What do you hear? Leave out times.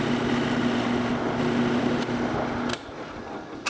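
Benchtop drill press running with a steady motor hum while a Forstner bit bores holes in plywood, the cutting noise swelling and easing with each hole.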